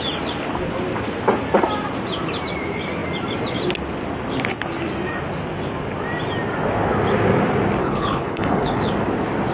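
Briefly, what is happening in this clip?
A hen clucking while her chicks peep in many short, high chirps, with a few sharp clicks standing out now and then.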